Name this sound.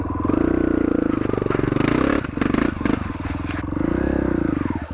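dirt bike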